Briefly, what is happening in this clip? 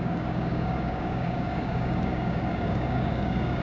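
Synchrotrain prototype, a minivan on rail guide gear, running along a track.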